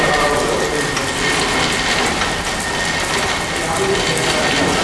Gomi-Sachkhere-Chiatura-Zestaponi, Chiatura, Georgia - Cable car station in Chiatura
The mechanism of one of the many cable cars in this city is heard while people wait for the next car to arrive.
იმერეთი, Georgia / საქართველო, 3 July, 03:00